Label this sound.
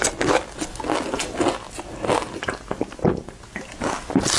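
chewing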